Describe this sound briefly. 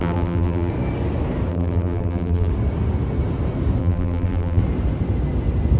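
Iberia Airbus A330-200 airliner climbing out after takeoff.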